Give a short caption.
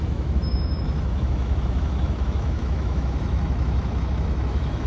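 Steady New York street traffic with a deep rumble of heavy vehicles such as trucks and buses running.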